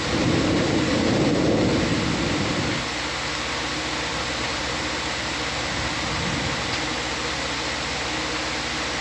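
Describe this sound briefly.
Steady equipment hum and hiss in the ship's ROV control room.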